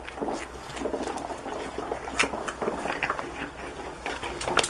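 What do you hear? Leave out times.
Goats feeding from a rubber feed pan in straw: irregular crunching and chewing with rustling straw and scattered clicks and knocks.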